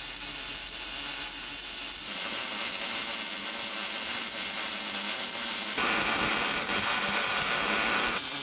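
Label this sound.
welder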